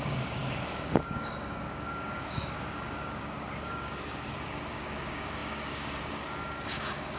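Steady rumble of road traffic with trucks passing. There is a sharp click about a second in and two short high chirps soon after.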